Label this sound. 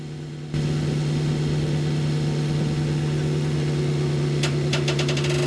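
motion alarm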